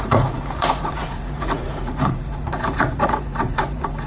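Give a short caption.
Light, irregular plastic clicks and rustles as a nylon zip tie is threaded through drilled holes in a plastic RC car body shell and handled against it.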